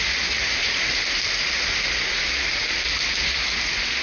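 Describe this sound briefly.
Heavy rain pouring onto paving, a steady dense hiss.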